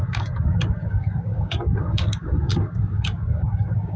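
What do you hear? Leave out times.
Close-up eating noises of people chewing mutton curry and rice by hand.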